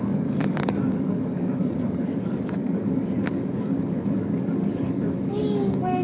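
Steady low road and engine rumble of a car driving, heard from inside the cabin.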